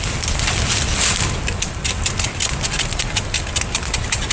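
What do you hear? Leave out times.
A large knife shaving and trimming a thin wooden stick.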